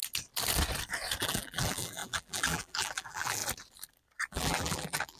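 Plastic packaging crinkling and rustling in irregular crackles and clicks as items are handled and wrapped for shipping.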